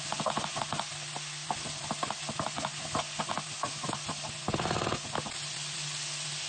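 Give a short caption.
Vegetables sizzling in a pot as a wooden spoon stirs them.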